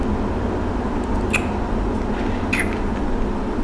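A person taking two short sips from a glass mug, about a second apart, over a steady low hum.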